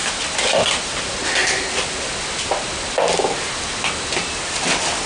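A few separate knocks and clicks from someone handling gear at a workbench, the loudest about two and a half seconds in; no welding arc is running yet.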